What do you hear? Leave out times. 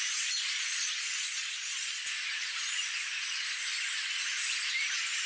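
Large flock of common starlings calling together: many high chirps and squeaks blending into one continuous chatter.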